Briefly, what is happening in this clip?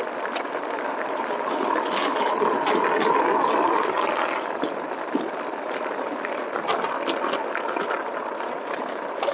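Motorcycle riding on the road: an even rush of engine and wind noise with scattered small clicks and rattles.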